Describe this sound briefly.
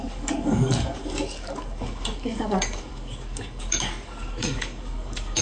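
Chopsticks clicking and scraping against a ceramic plate while eating, a few short sharp clicks.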